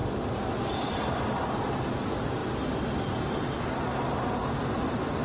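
Steady road and engine noise inside a moving car's cabin, with a brief rise in hiss about half a second in.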